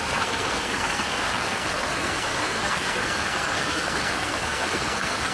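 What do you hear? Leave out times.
Rain runoff flowing steadily through a muddy gully and spilling through a log leaky weir.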